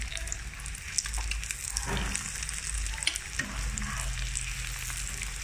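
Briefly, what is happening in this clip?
Breaded kebabs shallow-frying in hot oil in a pan.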